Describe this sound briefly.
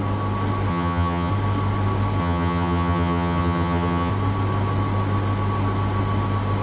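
Steady electrical appliance hum: a strong low hum with a fainter high whine over a constant hiss, unchanging throughout.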